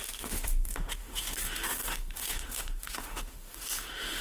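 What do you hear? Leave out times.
Plastic shipping wrap on a long box crinkling and tearing as it is cut open with small scissors, in irregular crackles and rustles.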